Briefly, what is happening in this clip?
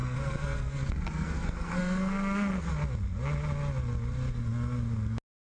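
Rotax Max 125cc two-stroke kart engine at racing speed, its pitch climbing on the straights and dropping off into the corners.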